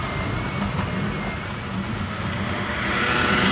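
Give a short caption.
Model trains running on the layout's track.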